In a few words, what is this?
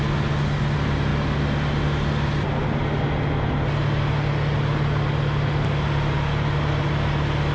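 diesel engine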